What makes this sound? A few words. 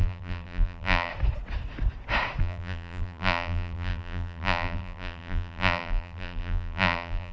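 runner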